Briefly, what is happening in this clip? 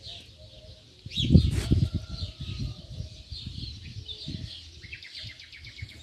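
Small birds chirping steadily in the trees.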